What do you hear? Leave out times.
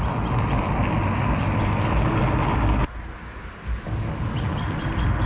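Outdoor lakeside ambience.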